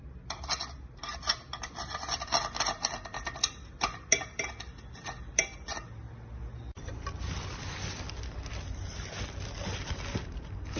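Metal tongs tapping and scraping on a Tefal Cook Healthy nonstick frying pan, a rapid, irregular run of sharp clicks. About seven seconds in, the sound cuts to a steady hiss.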